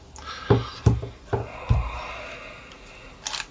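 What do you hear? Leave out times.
A heavy steel-cased neodymium fishing magnet being handled.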